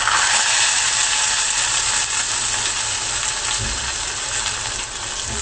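Hot ghee tadka of garlic, dried red chillies and curry leaves poured from a small steel ladle into cooked toor dal, sizzling loudly the instant it hits and then slowly dying down. There is a soft knock of the ladle against the pot about three and a half seconds in.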